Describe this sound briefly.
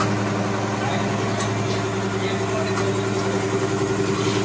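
Richpeace computerised pattern sewing machine running at speed, its sewing head stitching through perforated automotive leather with a steady, even hum.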